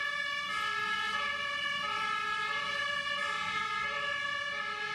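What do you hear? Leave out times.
Steady road traffic noise.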